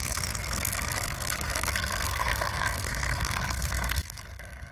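Hot, freshly boiled milky coffee poured from a steel bowl into a plastic cup, a steady splashing stream that stops about four seconds in.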